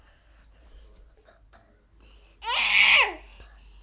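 A young child's loud, high-pitched shriek lasting about half a second, a little over halfway through, dropping in pitch at its end; before it only faint room sounds.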